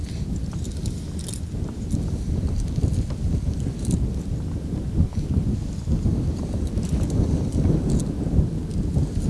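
Wind buffeting the camera microphone: a low, uneven rumble, with faint scattered clicks throughout.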